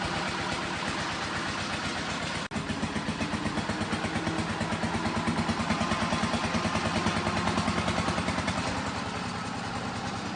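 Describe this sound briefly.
An engine running steadily at idle, a rapid even chugging.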